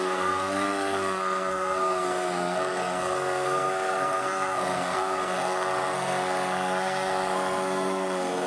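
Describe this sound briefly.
3W 56iB2 twin-cylinder gasoline engine of a large RC aerobatic plane running continuously, its note swinging up and down as the throttle is worked through a nose-up hover. The engine has been freshly tuned and runs smoothly.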